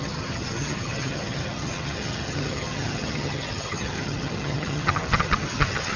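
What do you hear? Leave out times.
KTM 530 enduro bike's single-cylinder four-stroke engine running while riding a dirt trail.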